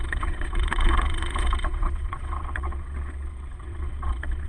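Steady low rumble of wind on the microphone and the idling sport-fishing boat at sea, with a few light knocks of handling on deck.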